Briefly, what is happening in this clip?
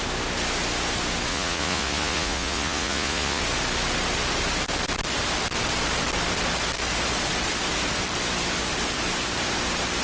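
Loud, even static hiss with a faint low hum underneath, the audio of an analog FPV video link.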